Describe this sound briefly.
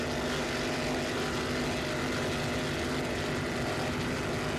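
Loud, steady engine drone with several held tones over a dense mechanical roar.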